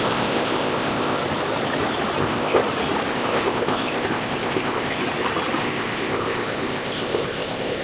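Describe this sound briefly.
Mountain stream running over rocks: a steady rushing of water.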